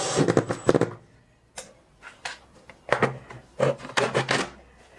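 A cordless drill runs briefly as it drives a screw into a wooden block, then stops. After a short pause come scattered knocks and rubbing as the plastic Kreg Accu-Cut saw cradle is pushed onto its wooden holders.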